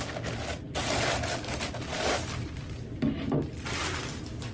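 Clear plastic bag crinkling and rustling as a rigid camera-lens hood is handled out of it, then two quick knocks close together about three and a half seconds in as the hood is set down.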